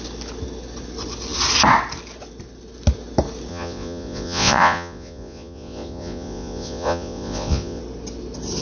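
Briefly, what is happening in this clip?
Large kitchen knife cutting through watermelon and knocking down onto a wooden cutting board.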